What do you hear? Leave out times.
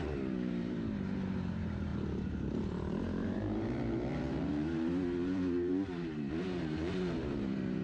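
Motocross dirt bike engine heard close up from the rider's own bike, revving up and down again and again as the throttle opens and closes.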